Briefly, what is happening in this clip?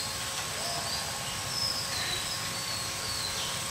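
Outdoor ambience.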